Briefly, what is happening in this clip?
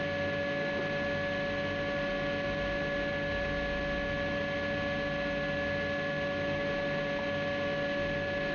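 Fullextruder PRO desktop filament extruder running during a spooling session: a steady mechanical hum with several held whining tones from its motors.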